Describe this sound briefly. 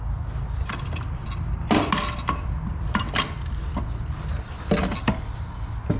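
Scattered metal clinks and knocks as a 727 TorqueFlite's aluminium valve body is set down into the transmission case and worked over the shift lever to seat it, over a steady low hum.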